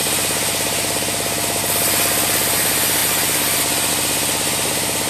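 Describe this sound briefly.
Sawmill bandsaw running steadily and sawing sengon (albizia) logs.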